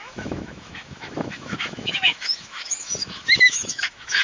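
Dog whining and yipping with several short, high-pitched cries, the loudest a little after three seconds in.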